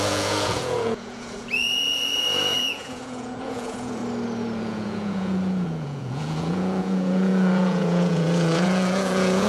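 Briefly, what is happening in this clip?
BMW E30 race car's engine at full racing effort, revving up and dropping again over and over as it shifts and brakes through hairpins.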